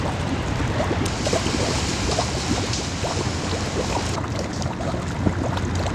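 Large drops of rainwater falling into a puddle, each landing as a short watery plink, several a second at an uneven pace, over a steady hiss of rain and wet street.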